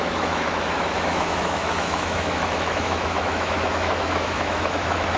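Diesel tipper truck running steadily with its body raised, tipping out a load of sand. A constant low engine hum sits under a rushing noise.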